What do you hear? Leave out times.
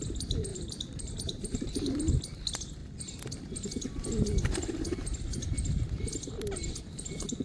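A flock of rock pigeons feeding, cooing again and again, with wing flutters.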